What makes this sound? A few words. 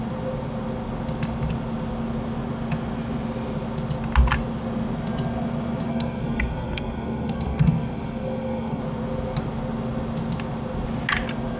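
computer keyboard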